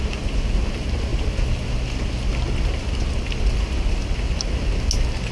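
Small engine parts being handled: a few faint ticks and one sharp click about four and a half seconds in, over a steady low rumble.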